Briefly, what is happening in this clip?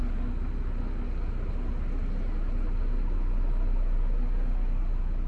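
A motor vehicle's engine running close by.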